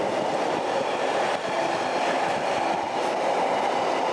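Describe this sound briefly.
A Class 66 two-stroke diesel locomotive passes at speed.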